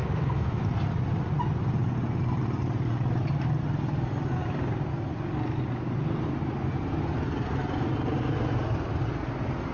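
Street traffic with motorcycle engines running steadily by, a continuous low rumble.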